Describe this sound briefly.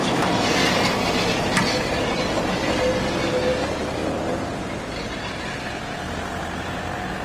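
ČKD Tatra tram passing close by.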